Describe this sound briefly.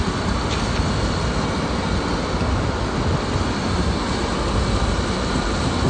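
Steady low rumble of city road traffic.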